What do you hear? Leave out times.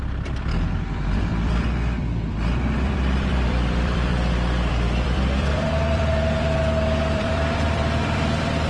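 Kubota L5018 tractor's four-cylinder diesel engine running steadily under load while driving a rear rotary tiller.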